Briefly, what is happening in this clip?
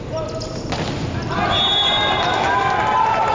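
Indoor volleyball play in a large, mostly empty arena: sharp hits of the ball and players' shouts echoing around the hall.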